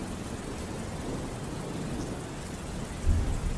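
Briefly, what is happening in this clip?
Rainstorm ambience.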